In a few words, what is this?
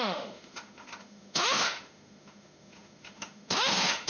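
air wrench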